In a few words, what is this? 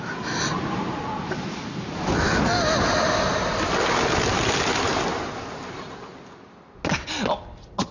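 whoosh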